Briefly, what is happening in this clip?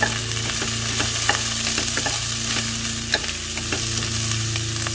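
Sliced onions sizzling in hot olive oil in a pot while a wooden spoon stirs them, scraping and tapping against the pot now and then.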